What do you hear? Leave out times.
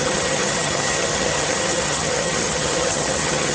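A 6 kW laser cutting machine cutting 3/4-inch mild steel plate.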